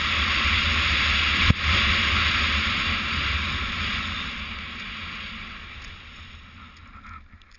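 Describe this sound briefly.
Snowboard riding through deep powder snow.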